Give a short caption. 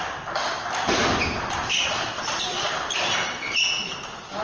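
Table tennis rally: the ball clicking back and forth off the paddles and the table in quick, irregular exchanges.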